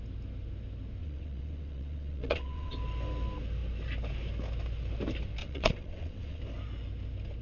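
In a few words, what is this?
car engine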